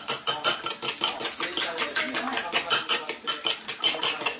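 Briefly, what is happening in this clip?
Chopsticks whisking a raw egg in a small ceramic bowl.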